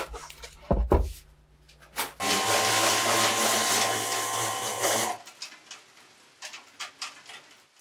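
A Kärcher pressure washer running and spraying for about three seconds, its motor giving a steady hum under the hiss of the jet, starting and stopping abruptly. Before it, two knocks from the heavy cast-iron sewing machine body being handled on a wooden bench.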